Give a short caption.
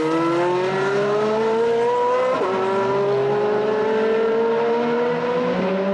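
Ferrari 430 Scuderia's 4.3-litre flat-plane V8 with a straight-pipe exhaust, accelerating hard through the gears. The pitch climbs with each pull and drops back at every upshift.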